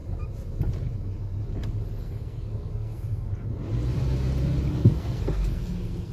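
Car engine and road noise heard from inside the moving car's cabin, a steady low rumble that swells for a couple of seconds after the middle, with a short sharp click near its peak.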